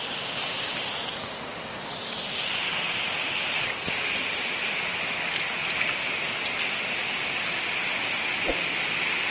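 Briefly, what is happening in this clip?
Water pouring over a weir into the pool below, a steady loud rushing hiss.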